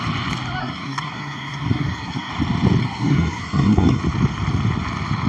Sound effects > Vehicles
Sound of a car passing by in wet, cool and windy weather, with winter tires on the car. Recorded using a mobile phone microphone, Motorola Moto G73. Recording location: Hervanta, Finland. Recorded for a project assignment in a sound processing course.